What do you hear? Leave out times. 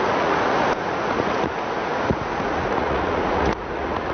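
Hurricane wind blowing hard over choppy, breaking water, with wind buffeting the microphone in a low rumble.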